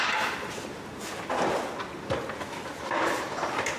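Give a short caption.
Knocks and clatter of a turning tool and face shield being handled.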